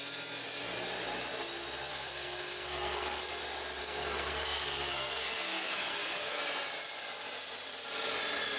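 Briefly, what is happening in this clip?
Abrasive chop saw cutting galvanized steel flat bar, a gritty grinding with a whine that slowly falls in pitch as the wheel works through the metal.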